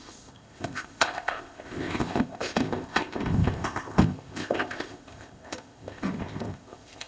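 Hard plastic stereo equipment being handled and shifted by gloved hands: a run of clattering knocks and bumps, the sharpest a little over a second in.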